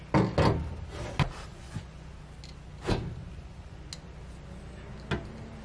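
A closet door knocking and bumping against its frame as it is held and fitted into place: a quick cluster of knocks in the first second and a half, then a few scattered, softer knocks.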